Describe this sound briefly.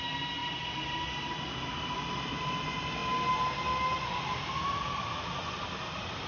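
Northern Class 331 electric multiple unit pulling away, its traction motors whining and rising in pitch over the rumble of wheels on the rails.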